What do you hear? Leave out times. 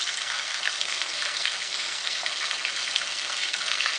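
Breadcrumb-coated oyster mushrooms deep-frying in a pot of hot oil.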